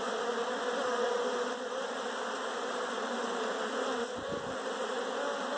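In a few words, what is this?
honey bees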